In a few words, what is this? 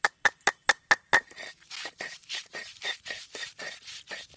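grinding stone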